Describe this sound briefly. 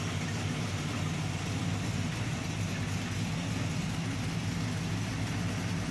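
Small-block Chevy V8 running steadily on an engine dyno.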